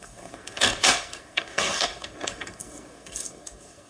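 Sliding-blade paper trimmer cutting a strip of specialty paper: sharp clicks of the blade carriage about a second in, a short scraping cut along the track, then lighter clicks and paper handling.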